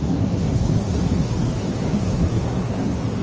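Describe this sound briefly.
Ocean surf breaking steadily on the shore, with wind buffeting the microphone in a low, gusty rumble.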